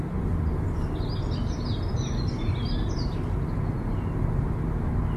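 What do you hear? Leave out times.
A car driving at road speed: steady engine and tyre noise heard from inside the cabin.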